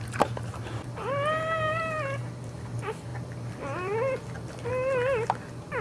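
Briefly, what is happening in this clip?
Newborn boxer puppy crying: four high squealing cries, the first a longer, level one and the next three shorter and wavering, as the mother licks it clean right after birth.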